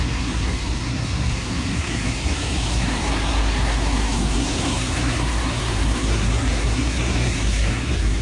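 A car passing on the wet road, its tyre hiss on the wet surface swelling to a peak about halfway through and then fading.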